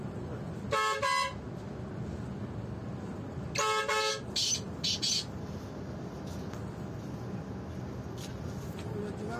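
Coach horn sounding over the steady rumble of the moving bus: a short double blast about half a second in, then a longer blast about three and a half seconds in, followed by three short hissing bursts.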